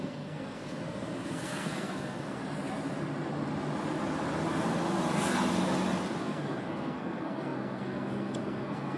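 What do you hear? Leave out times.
Car engine and road noise heard from inside the car while driving.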